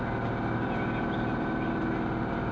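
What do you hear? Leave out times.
1970 Brockway E361T truck's engine running steadily as the truck rolls slowly forward, heard from inside the cab.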